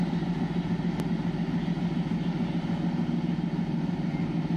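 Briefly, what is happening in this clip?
WDG-3A locomotive's ALCO 16-cylinder diesel engine idling with a steady low hum.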